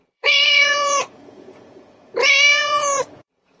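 A cat meowing twice: two long, evenly held meows about two seconds apart.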